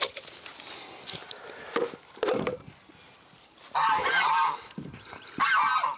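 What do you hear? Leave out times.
Geese honking.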